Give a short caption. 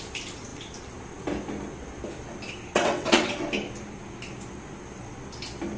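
Hot mustard oil sizzling in a metal wok while fried chops are lifted out and drained in a wire skimmer, with metal clinks of the skimmer against the wok.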